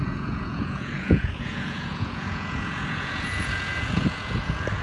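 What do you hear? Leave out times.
Farm tractor engine running steadily as its front loader with a bale grab handles wrapped round bales.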